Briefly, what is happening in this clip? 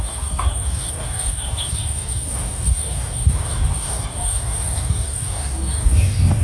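Chickens clucking in the background over a steady low rumble and a steady high-pitched whine.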